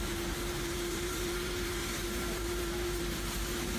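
Pressure washers running and spraying water onto a car: a steady hiss of spray over a constant pump hum.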